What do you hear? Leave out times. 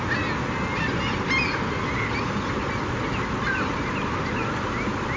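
A flock of gulls calling over and over in short, high cries, overlapping one another, during a feeding frenzy, over a steady background rush.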